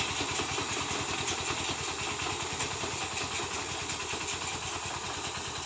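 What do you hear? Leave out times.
A 10 hp mini tractor engine running steadily with a fast, even beat while it pulls an air-blast orchard sprayer.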